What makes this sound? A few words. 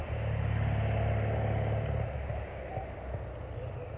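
vehicle engine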